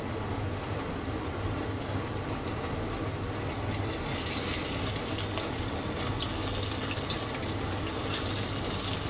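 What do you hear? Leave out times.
Battered hon-shimeji mushroom pieces deep-frying in oil at about 180 °C, a steady sizzle.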